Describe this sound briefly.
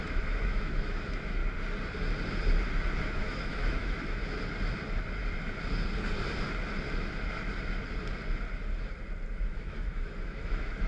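Wind buffeting an action camera's microphone during a fast run down a groomed ski slope, a steady low rumbling rush, with the hiss of sliding over packed snow.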